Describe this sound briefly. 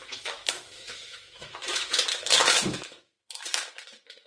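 Clear plastic protective wrap on a new laptop crinkling and rustling in a series of irregular bursts as it is peeled off and pulled away.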